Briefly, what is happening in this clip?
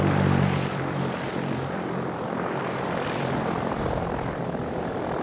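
Single-engine floatplane's engine and propeller running on the water.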